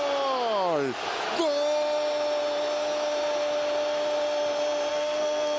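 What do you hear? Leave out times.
Argentine football commentator's long, drawn-out goal cry, "¡Gooool!", held as three long unbroken notes. Each note ends in a falling pitch as his breath runs out, and he takes it up again at once.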